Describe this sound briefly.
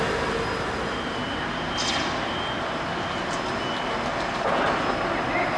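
Electric trolleybus on overhead wires.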